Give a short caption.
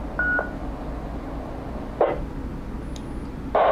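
TYT mobile FM transceiver's speaker: a short beep and a click.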